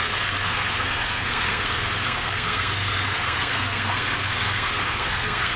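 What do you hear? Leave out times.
Water from a shower spraying steadily into a shallow bathtub, a constant even splashing hiss.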